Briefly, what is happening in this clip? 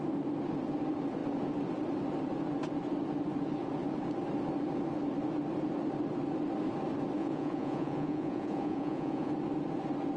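Steady cabin noise of a Boeing 767 airliner in flight: a constant engine drone and airflow rush heard by the window over the wing.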